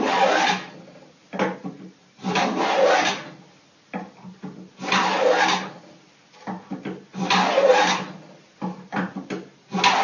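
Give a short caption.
Metal plow plane cutting a groove along the edge of a wooden board, stroke after stroke, each one shaving wood.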